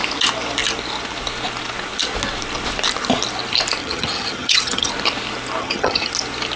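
A person eating close to the microphone: biting and chewing, with sharp crisp crunches about once a second.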